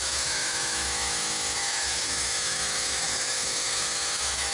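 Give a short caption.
Electric dog grooming clippers fitted with a #3 3/4 blade running steadily as they shave a Yorkshire Terrier's coat.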